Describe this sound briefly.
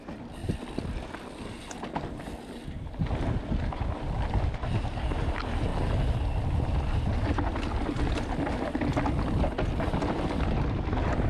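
Mountain bike rolling fast down a dirt forest trail: continuous wind buffeting on the microphone over the rumble of the tyres, with small knocks and rattles as the bike runs over the rough ground.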